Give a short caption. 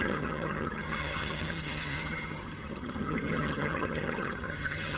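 Scuba regulator breathing heard underwater.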